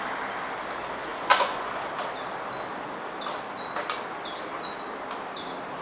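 A small bird calling over and over with short, high chirps that each drop in pitch, over a steady outdoor background hiss. A single sharp knock about a second in.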